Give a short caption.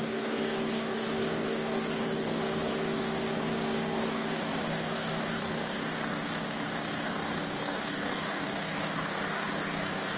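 MEP-002A military generator's two-cylinder diesel engine running steadily under heavy electrical load, holding its speed without bogging down.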